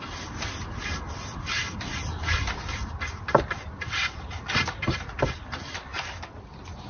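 Paintbrush rubbing raw linseed oil onto a rough pallet-wood plank: faint, repeated scraping strokes, with one light tap about halfway through.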